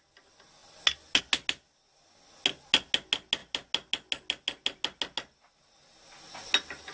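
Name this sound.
hammer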